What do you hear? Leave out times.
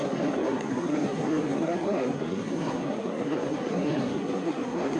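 Boeing 747-400 freighter's four jet engines running as the jet moves along the ground: a steady, loud rumble with a thin high whine over it.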